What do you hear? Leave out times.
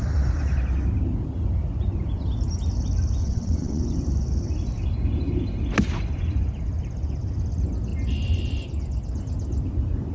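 Songbirds singing outdoors, several high trilled songs coming and going over a steady low rumble.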